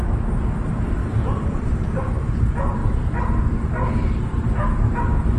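Short animal calls, often in pairs, about two a second for a few seconds, over a steady low rumble.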